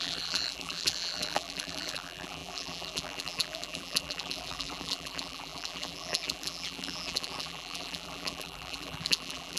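A flock of gulls calling: many short, high, arched calls overlapping one another, with scattered sharp clicks.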